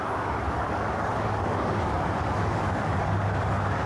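MSR Pocket Rocket canister stove burning steadily under a stainless pot, heating water toward the boil.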